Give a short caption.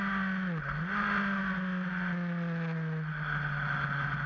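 Yamaha sportbike engine heard from onboard while riding at speed on a race track. The engine note rises and falls through corners and straights.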